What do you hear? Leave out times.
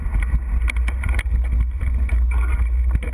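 Mountain bike riding over rocky singletrack, heard through a GoPro: a steady low rumble of wind and vibration on the camera, with constant rattling and clicking of the Superfly 29er and its tyres over stones.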